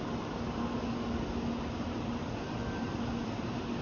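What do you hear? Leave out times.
Tokaido Shinkansen train standing at the platform, its onboard equipment running with a steady low hum under a constant wash of station noise.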